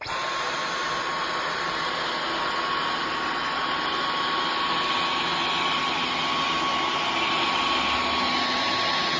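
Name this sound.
vacuum cleaner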